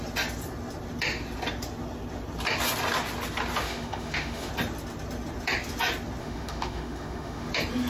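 Kitchen knife slicing sausage into rounds on a plastic cutting board: sharp, irregular knocks of the blade hitting the board, roughly one or two a second.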